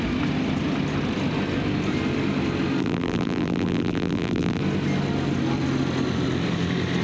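Small quad bike (ATV) engine running steadily at an even speed, with no revving.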